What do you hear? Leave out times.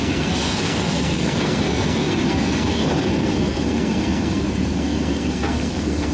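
Empty double-deck car-transporter freight wagons rolling past at a steady speed, a continuous rumble of wheels on rails.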